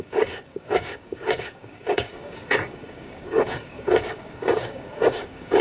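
Kitchen knife slicing a tomato on a bamboo cutting board: about ten faint, evenly spaced strokes, roughly two a second, each ending in a light tap of the blade on the wood.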